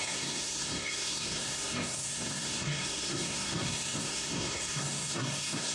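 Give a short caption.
Baldwin 2-8-2 steam locomotive setting off.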